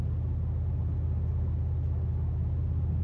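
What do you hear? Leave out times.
Chevrolet Silverado plow truck driving, a steady low drone of engine and road rumble.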